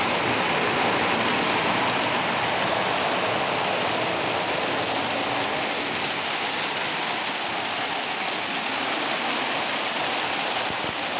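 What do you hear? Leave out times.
Heavy rain falling steadily onto a flat concrete roof, splashing into standing water.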